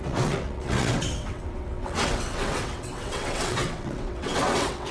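Several short bursts of rustling, scraping and knocking as objects are handled and moved about, over a faint steady hum.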